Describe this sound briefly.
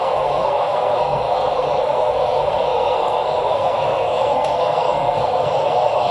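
O-gauge model train running on the layout, a steady even whirr of its motor, gears and wheels on the rails, with no rhythm and no change in level.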